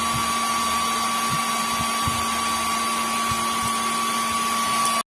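Cooling fan of a battery-powered class D amplifier running after power-on: a steady whir with a steady high whine and a lower hum, with a few faint low knocks. The sound cuts off suddenly shortly before the end.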